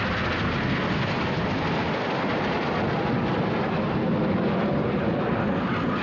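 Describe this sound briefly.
Jet noise from Aermacchi MB-339 trainers, each with a single turbojet, flying aerobatics.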